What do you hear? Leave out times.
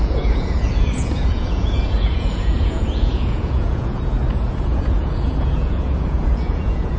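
Songbirds chirping and singing in short bursts over a steady low rumble.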